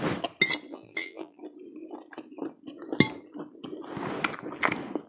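A metal fork clinking against a ceramic plate several times, sharp short clinks, amid close-miked wet chewing of spaghetti.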